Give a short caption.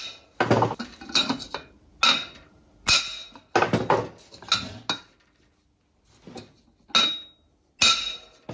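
A steel pipe slid over an axle shaft, rammed again and again against a new ball bearing to drive it down onto the shaft: sharp metallic clanks with a ringing tail, coming in groups of two or three with short pauses between.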